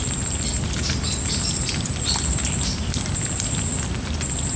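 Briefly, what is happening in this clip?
An insect trilling steadily at a high pitch in even pulses. Over it come scattered small clicks and rustles as hands sort shrimp out of wet leaf litter and trap netting.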